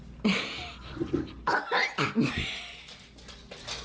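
A young boy coughing and gagging over a mouthful of lettuce, an overdramatic, put-on reaction, in a few loud bursts between about half a second and two and a half seconds in, with falling whiny cries among them.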